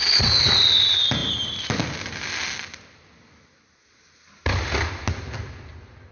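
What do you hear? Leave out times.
Aerial fireworks going off.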